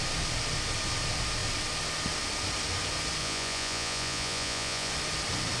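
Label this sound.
background noise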